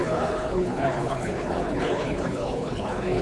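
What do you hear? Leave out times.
Crowd chatter: many people talking at once in overlapping conversations.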